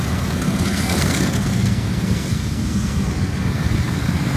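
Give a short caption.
A steady procession of heavy cruiser and touring motorcycles passing one after another, their engines forming a loud, unbroken low drone, with individual bikes' engine notes swelling and fading as they go by.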